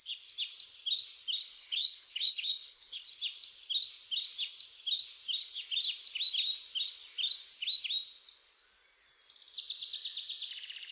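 Birds chirping over and over, in high, quick, falling chirps that overlap one another. About eight and a half seconds in, a faster, buzzy trill of rapid clicks takes over.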